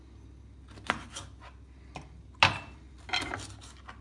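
A few sharp clinks and knocks of kitchen utensils against a glass mixing bowl and a plastic cutting board as a flour coating for fish is mixed and the fish are cut, spaced irregularly, with the loudest knock about two and a half seconds in.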